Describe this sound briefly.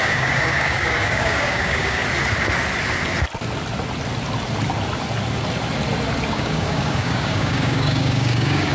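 Steady rush and trickle of moving water in an ornamental koi pond, with a low hum underneath.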